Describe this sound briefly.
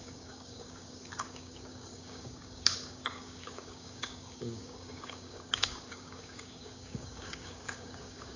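Close-up eating of a seafood boil: chewing and biting into crab and crawfish, with irregular sharp cracks and clicks as shells are broken and picked apart by hand.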